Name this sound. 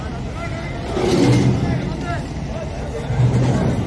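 ship horn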